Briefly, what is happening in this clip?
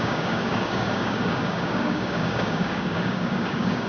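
Fujikyu 6000-series electric train (ex-JR East 205 series) with MT61 DC traction motors, departing a station and running past on the rails, slowly getting louder. Its steady running noise carries a faint high motor whine.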